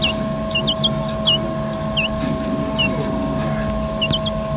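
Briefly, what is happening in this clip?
Quail chick peeping softly.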